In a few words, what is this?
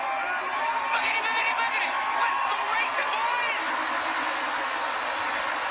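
race cars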